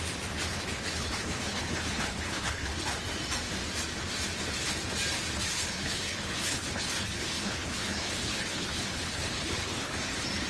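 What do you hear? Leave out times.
Freight train's tank cars rolling past at close range: a steady rumble with a continual clicking of wheels over the track.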